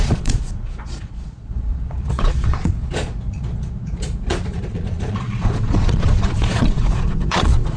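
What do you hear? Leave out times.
Cardboard box and moulded pulp packaging being handled: irregular knocks, scrapes and crinkling of plastic wrap.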